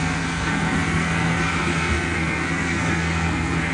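Steady motor hum with a rushing noise, even and unchanging throughout.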